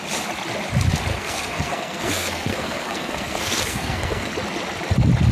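Creek water flowing, a steady hiss. An irregular low rumble joins about four and a half seconds in.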